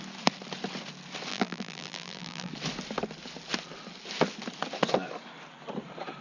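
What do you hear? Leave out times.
Objects being handled and shifted while rummaging through a pile of discarded household items: scattered sharp knocks and clicks at irregular intervals, over a steady low hum.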